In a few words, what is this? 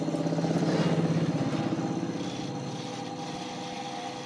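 wood lathe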